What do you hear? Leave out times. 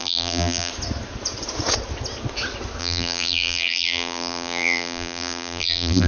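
Small birds calling in scrubland: short, high chirps and call phrases scattered throughout.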